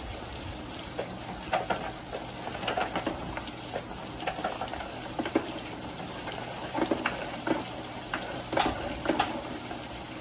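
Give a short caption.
Water rushing down plastic rain gutters and a slide in a steady hiss, with wooden balls knocking and clattering as they roll along the channels.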